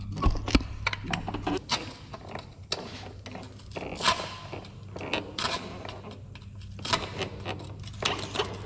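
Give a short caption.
Hand tools clicking, knocking and scraping against rusty bolts and fittings under a truck's frame: a quick, irregular string of short metal clinks.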